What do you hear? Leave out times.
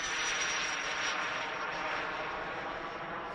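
Radio-controlled model airplane making a fast pass overhead.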